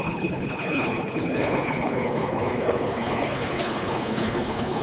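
Loud, steady engine drone with a high whine that slowly falls in pitch.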